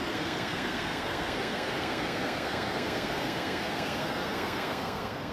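Steady rushing of a mountain river's white-water rapids tumbling over granite boulders.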